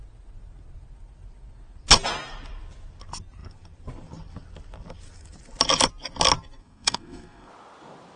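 Air rifle fired once about one and a half seconds in: a single sharp crack with a short ringing tail. A few seconds later come several quick, sharp clicks.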